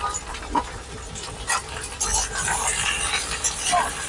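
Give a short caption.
Cut potatoes being stirred into hot oil in a steel kadhai with a long steel spatula: scattered light clicks and scrapes of metal on metal over a faint sizzle.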